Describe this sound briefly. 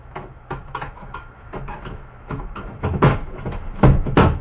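Sheet-steel cover and plastic chassis of a VHS player being handled on a workbench: a series of irregular metallic knocks and clunks with some scraping.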